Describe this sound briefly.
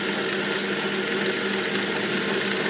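Automatic vinyl roll slitting lathe spinning a vinyl tape roll while its blade cuts through it: a steady machine hum under a dense, even hiss.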